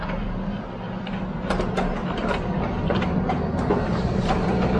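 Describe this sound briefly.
Canon imageRUNNER 1024 copier running a copy job.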